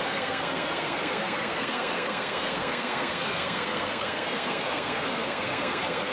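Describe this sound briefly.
Dettifoss waterfall rushing into its canyon: a loud, steady wash of water noise with no breaks.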